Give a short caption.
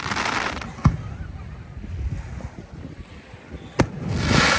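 Aerial fireworks bursting overhead.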